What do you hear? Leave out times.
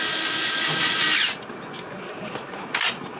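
Small cordless electric screwdriver driving screws into a laptop's chassis.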